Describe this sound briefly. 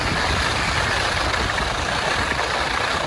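Rush of wind over the microphone and the hiss and scrape of alpine skis carving on hard groomed snow during a fast downhill run. A few sharp knocks break in, and the rush eases briefly late on.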